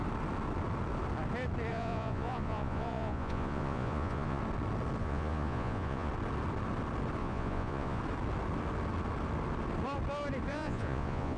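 Steady rush of wind on the microphone of a 2017 Yamaha FZ-09 at highway speed, with the bike's inline-three engine running evenly underneath.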